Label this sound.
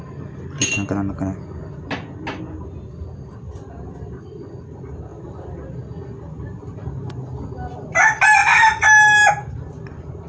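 rooster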